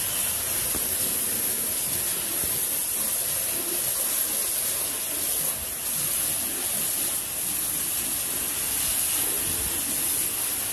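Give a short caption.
A pressure washer wand spraying a high-pressure water jet against painted wooden siding.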